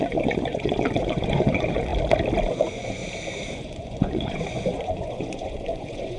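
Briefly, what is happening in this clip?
Scuba regulator breathing underwater: a short hiss on each inhale.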